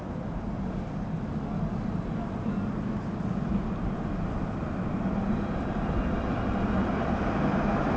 Rue de Siam, Brest, France - Brest tramway passing
Modern tramway, passing, pedestrians
Passage d’un tramway moderne, piétons